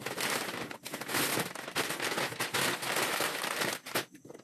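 Brown kraft wrapping paper being pulled off a cardboard box and crumpled by hand, a continuous crackling rustle that stops about four seconds in.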